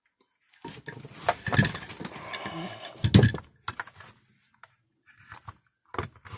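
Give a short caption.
Handling noises: rustling, scraping and clicks as a multimeter and its test leads are picked up and moved about.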